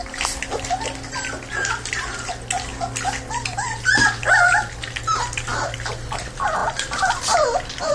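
Three-week-old Fila Brasileiro puppies whimpering and squeaking in many short, high, rising-and-falling cries while they eat raw minced meat, with small clicks of eating among them. The cries are loudest a little after four seconds in and again near the end.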